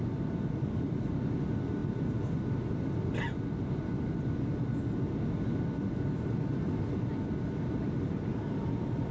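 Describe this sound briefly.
Boeing 757-200 cabin noise on approach with landing gear and flaps extended.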